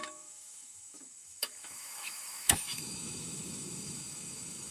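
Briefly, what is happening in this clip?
Camp cooking.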